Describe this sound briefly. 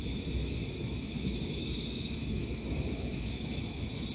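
Crickets and other night insects trilling steadily in a high, pulsing chorus, over a low rumble.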